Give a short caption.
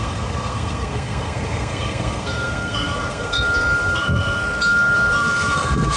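Wind chimes ringing, several long tones overlapping with scattered higher pings.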